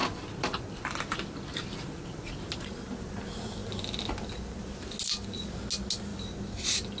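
Scattered light clicks and knocks as a glass bottle and a shot glass are handled on a table, a few sharper ones in the second half, over a low steady hum.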